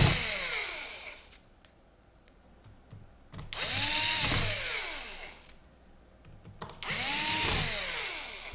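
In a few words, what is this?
electric screwdriver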